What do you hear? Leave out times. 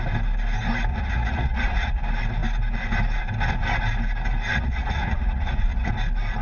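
Side-by-side UTV engine and drivetrain running steadily under way on a rough dirt trail, heard from inside the open cab. Constant jolts and rattles come through from the bumpy ground.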